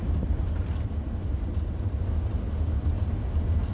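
Steady low rumble of a motorhome driving at highway speed, heard from inside the cab: engine and road noise.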